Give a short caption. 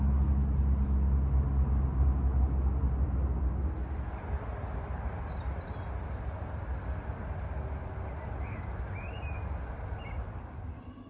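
Outdoor ambience.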